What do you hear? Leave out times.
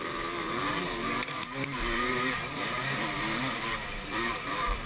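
Motocross bike engine revving up and down over and over through the gears at racing speed, under heavy wind noise on the helmet camera's microphone.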